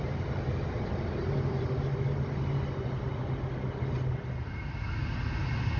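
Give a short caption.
Trains running past on the line, a steady rumble with a low hum.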